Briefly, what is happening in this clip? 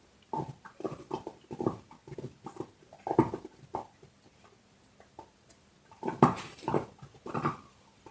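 A dog chewing and gnawing on a large bone.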